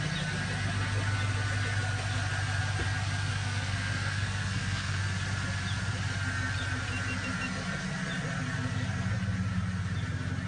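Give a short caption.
2002 Chevrolet Avalanche engine idling steadily after being started by the remote starter.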